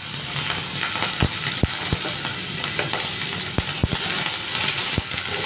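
Chopped onions sizzling in hot ghee in a non-stick pan, a steady frying hiss, as a silicone spatula stirs them. About seven sharp clicks are scattered through it.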